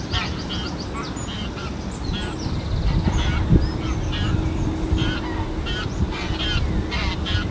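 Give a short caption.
Greylag geese honking in flight as a flock passes over.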